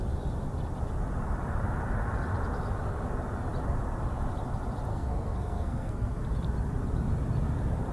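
Wind on an outdoor microphone: a steady low rush with a fluttering low end, swelling in gusts about one and a half seconds in and again near the end.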